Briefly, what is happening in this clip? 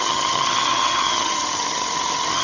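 A 12-volt portable air compressor running steadily: a continuous mechanical buzz with a high whining tone.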